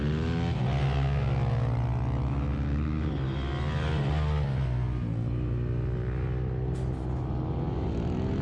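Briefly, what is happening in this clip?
Several dirt-track racing motorcycles running hard on the track, their engine notes repeatedly climbing and falling as they rev and accelerate.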